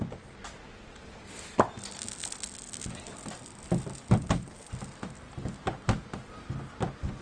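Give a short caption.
Rolling pin knocking and clattering against a stainless steel counter as flatbread dough is rolled out: a quick, uneven run of sharp clacks.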